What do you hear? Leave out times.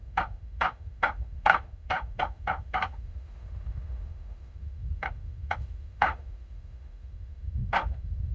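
Deodeok roots being pounded flat on a wooden board before grilling.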